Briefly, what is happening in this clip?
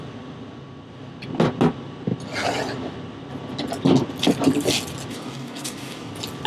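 A shrink-wrapped cardboard card box being handled on a table: scattered knocks and taps, short rustling scrapes and crinkles of the plastic wrap as it is turned over.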